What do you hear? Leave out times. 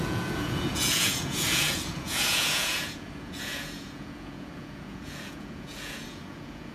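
SL Roslagsbanan X10p electric multiple unit pulling in: a rumble of wheels and motors that builds as it comes alongside.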